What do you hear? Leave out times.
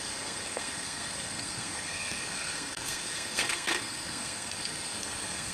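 Steady high-pitched insect chorus, with a few sharp clicks and knocks as a child's water bottle is handled, drunk from and set down.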